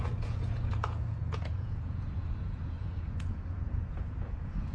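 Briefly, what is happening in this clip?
A steady low rumble with a few scattered light clicks and ticks, as fishing tackle is handled at close range.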